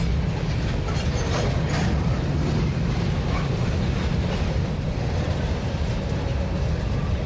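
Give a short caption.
Freight cars of a long train rolling across a steel railroad bridge.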